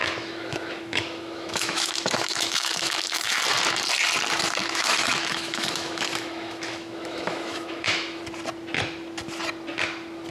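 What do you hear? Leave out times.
Stiff hockey trading cards being flipped and slid against each other by hand: papery rustling in two longer stretches, with many short clicks of card edges. A faint steady hum runs underneath.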